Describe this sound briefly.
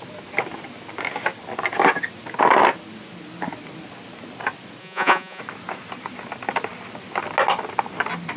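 Cardboard box and clear plastic clamshell packaging being handled and opened: irregular rustling and crinkling with scattered sharp clicks and knocks.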